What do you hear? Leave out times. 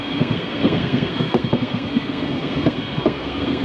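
Running noise inside a moving train: a steady rumble of wheels on rail, broken by irregular clicks and knocks from rail joints, with a thin steady high whine.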